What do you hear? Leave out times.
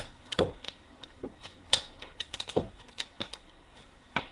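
Ratchet wrench clicking in irregular spells, with sharp metal clicks and clacks, as a stubborn fastener is worked loose.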